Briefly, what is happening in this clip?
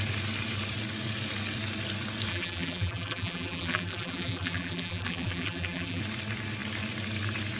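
Pike portions frying in butter and oil in a pan.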